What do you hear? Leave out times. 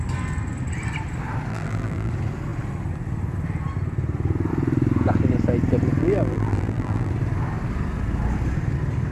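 Street traffic made up mostly of motorcycle-sidecar tricycle engines, with a steady low rumble throughout.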